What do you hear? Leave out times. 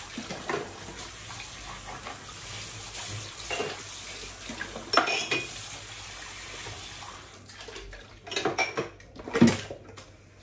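Washing up at a kitchen sink: dishes and cutlery clinking and clattering under a running tap.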